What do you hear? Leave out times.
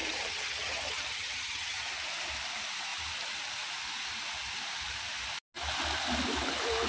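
Small stream of water rushing and splashing down a little cascade over mossy rocks in a steady, even flow.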